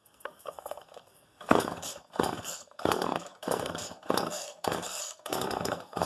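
Homelite XL two-stroke chainsaw being pull-started over and over: about nine quick pulls in a row, each a short burst of the engine cranking and sputtering without catching to run. A hard-starting old saw.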